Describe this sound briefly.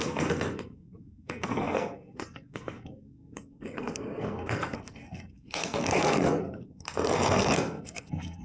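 Clear packing tape being peeled and torn from a cardboard shipping box, with the box opened and handled in a run of knocks, scrapes and thumps.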